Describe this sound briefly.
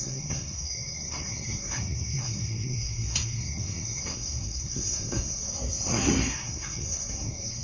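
Steady high-pitched trilling of crickets throughout, with a few sharp clicks and knocks as the outboard lower-unit parts are handled.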